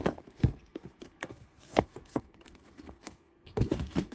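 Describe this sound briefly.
Albums and small boxed items being slotted and shuffled into a cardboard box by hand.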